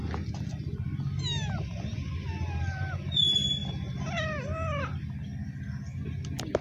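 Small kitten mewing while a macaque pins it down: a few short falling cries about one and a half seconds in, then a louder run of arched cries around four to five seconds, over a steady low hum.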